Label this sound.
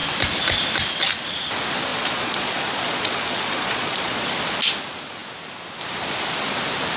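campfire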